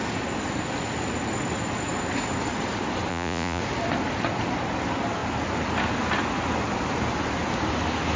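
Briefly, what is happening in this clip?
Sport motorcycle engine running steadily at low speed as the bike leans through slow, tight circles.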